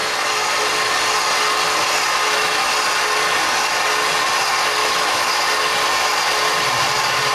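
Sherline mill's spindle motor running steadily, with an even whine. The cutter is taking a first skim pass only a couple of thousandths deep along a shaft, just knocking off the high spots.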